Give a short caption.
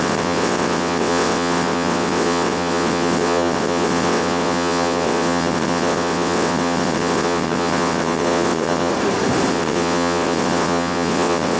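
Bow wave of a coastal passenger ship rushing and splashing against the hull as the ship steams ahead. It is a steady, even wash of water with no breaks.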